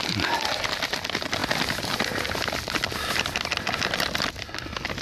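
Groundbait with soaked pellets being mixed by hand: a continuous run of soft, irregular crackling and rustling.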